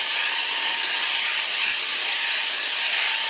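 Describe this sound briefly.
Dyson V7 Motorhead cordless stick vacuum running over carpet, a loud steady high-pitched whine.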